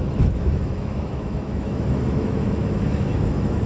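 Steady low rumble of road and engine noise inside a moving car's cabin, with one brief knock about half a second in.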